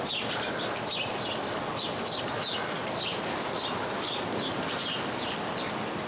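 Small birds chirping: short, high chirps that fall in pitch, at irregular intervals about two a second, over steady background noise.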